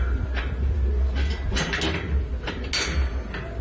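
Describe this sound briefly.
Irregular clacks and knocks of a rubber tyre and metal bicycle rim being handled as the tyre is worked around the wheel's edge, often coming in quick pairs.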